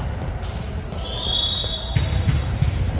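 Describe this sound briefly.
Sneaker soles squeaking on the hardwood floor of a sports hall as volleyball players shift about.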